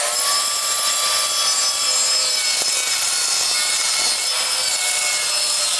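Corded circular saw running and cutting through a sheet of half-inch birch plywood, a steady whine over the noise of the blade in the wood. It starts abruptly just after the beginning and holds level.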